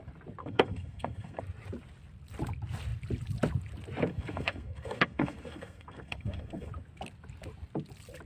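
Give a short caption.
A monofilament fishing net and its float line being hauled by hand into a small boat: irregular clicks, knocks and rustles as the mesh and floats drop onto the pile and against the hull.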